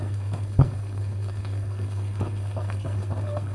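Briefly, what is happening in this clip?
Metal spatula stirring and scraping grated dried coconut through bubbling, sticky sugar syrup in a kadhai, with a faint sizzle.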